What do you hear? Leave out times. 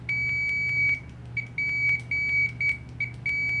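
OWON OW16A multimeter's continuity beeper sounding a steady high-pitched tone as its test leads are shorted together, cutting in and out several times in short and longer stretches and ending in one long beep. Faint clicks sound throughout.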